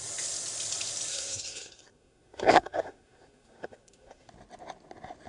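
Water running from a tap for about two seconds, then cut off, followed by one loud knock and a few light clicks and handling sounds.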